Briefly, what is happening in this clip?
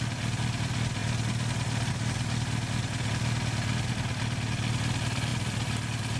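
1982 Suzuki GS1100E's air-cooled four-cylinder engine running.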